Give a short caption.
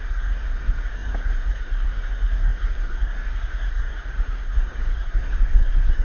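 Steady rush of a fast-flowing river with a constant low rumble.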